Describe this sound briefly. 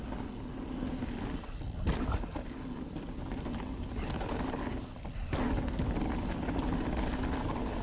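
Ibis Ripmo AF mountain bike rolling fast down a dirt singletrack: knobby tyres humming and crunching over the trail.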